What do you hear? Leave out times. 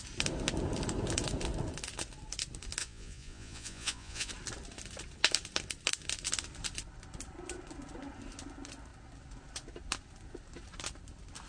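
A knife scraping and shaving the skin off a root.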